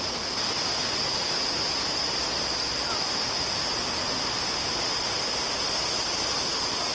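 Steady, even background hiss with a faint high-pitched whine in it. No footfalls or barks stand out.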